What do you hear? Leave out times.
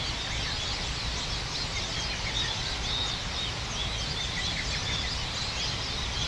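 Dawn countryside ambience: birds calling.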